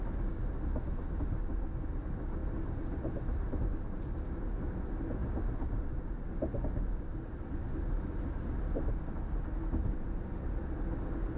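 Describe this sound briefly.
Steady low rumble of a car driving at freeway speed, heard from inside the cabin: the continuous mix of tyre and engine noise.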